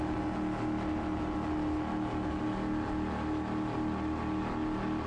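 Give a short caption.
Speedboat engine running flat out at about 66 mph, a steady drone that holds the same pitch throughout, over a rush of wind and water.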